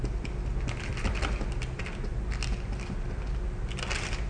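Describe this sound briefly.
Light tapping of a hand patting down sesame-topped bread rolls of soft dough to press the seeds in, in a few short clusters of small taps.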